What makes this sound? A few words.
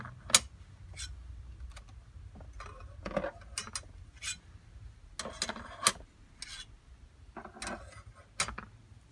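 plates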